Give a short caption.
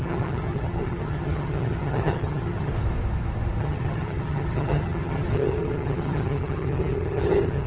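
Sanyo Electric Railway 6000 series electric train running along the track, heard from inside the driver's cab: a steady rumble with irregular clicks of the wheels over rail joints.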